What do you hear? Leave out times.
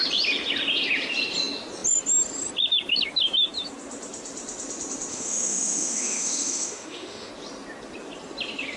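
Birds chirping and singing in repeated bouts of quick calls, with a high steady insect buzz coming and going between them: a nature-ambience soundtrack.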